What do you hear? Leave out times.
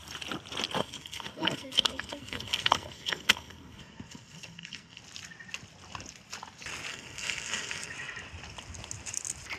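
Wet clay mud squelching and slopping under bare feet and rubber boots as it is trodden, in irregular wet slaps and sucks. The clay is being worked together with straw into a building mix.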